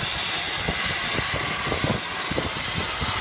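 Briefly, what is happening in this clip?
Portable CNC plasma cutter's torch arc hissing loudly as it cuts steel plate.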